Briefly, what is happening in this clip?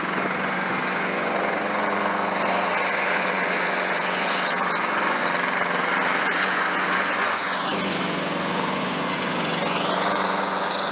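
Schweizer 300 light helicopter's piston engine and rotor running steadily as it hovers and manoeuvres low over the ground.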